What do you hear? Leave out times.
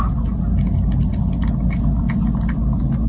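A cat eating wet food from a plate close by: quick, wet chewing clicks and smacks throughout, over a steady low rumble.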